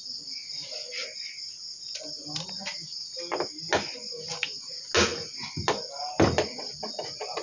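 Crickets chirping steadily. Over them come several sharp metallic clicks and knocks from hand tools and fasteners as a van's front panel is unfastened, the loudest about five seconds in.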